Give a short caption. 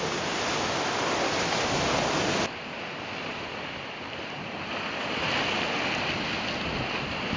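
Wind buffeting the microphone over the rush of water.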